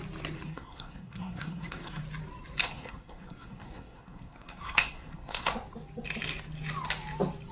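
Two young monkeys biting and chewing crisp rice crackers: scattered sharp crunches with quieter chewing between them.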